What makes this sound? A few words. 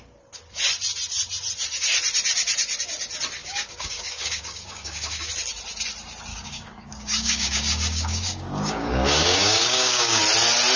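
rubbing, car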